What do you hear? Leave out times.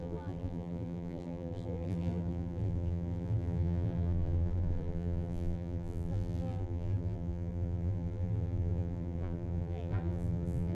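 Car cabin noise while driving slowly in city traffic: a steady low engine and road rumble.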